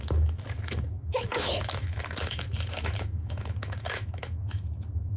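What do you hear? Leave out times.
Plastic toy blind-bag torn open and its wrapper crinkled in the hands.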